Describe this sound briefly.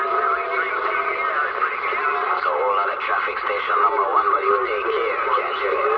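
Uniden Bearcat 980SSB CB radio receiving long-distance stations on channel 38 lower sideband (27.385 MHz): continuous single-sideband voices with band noise, thin and narrow in tone, from the radio's speaker.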